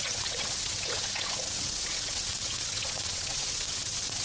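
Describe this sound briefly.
Water dripping and trickling: scattered small drops plopping at uneven intervals over a faint steady hiss.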